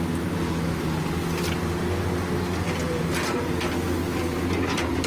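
Hydraulic excavator's diesel engine running steadily while it loads dirt into a dump truck, with several sharp knocks in the second half, loudest about three and a half and five seconds in.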